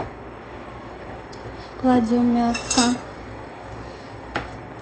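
A metal spoon clinking against a plate as pork mince is scooped onto a blin, a few separate sharp clicks. About two seconds in, a woman briefly hums or draws out a word for about a second.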